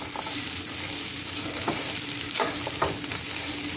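Raw rice with dried fruit, nuts, onion and butter sizzling in hot oil in a pot as a slotted spatula stirs it, with a few sharp clicks of the spatula against the pot. The rice is being toasted until golden before the water goes in.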